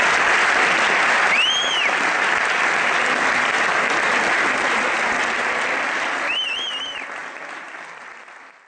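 Audience applauding steadily after a speech, with two short high whistles rising over the clapping, about one and a half seconds in and about six and a half seconds in. The applause fades out and stops near the end.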